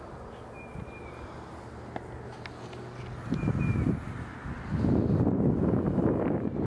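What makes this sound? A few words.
outdoor ambience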